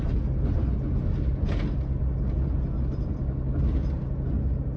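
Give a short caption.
Mercedes-Benz Citaro bus engine and ZF Ecomat automatic gearbox running under way, heard from inside the passenger saloon.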